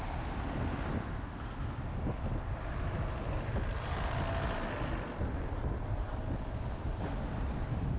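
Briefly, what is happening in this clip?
Wind buffeting the microphone with a steady low rumble, over cars passing on a snowy, slushy road.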